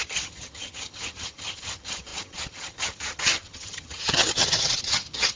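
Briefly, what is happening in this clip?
Thin wooden skewer being pushed through brittle freeze-dried strawberries, which give a dense run of rapid, dry, crisp crackles as they are pierced and handled in gloved fingers.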